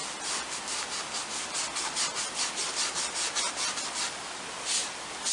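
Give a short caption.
Paintbrush stroking paint onto a wooden craft piece.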